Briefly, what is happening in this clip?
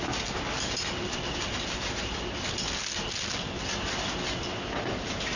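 A cat moving on a hard desk top, its paws scratching and tapping the surface. There are scattered light scratches and rustles.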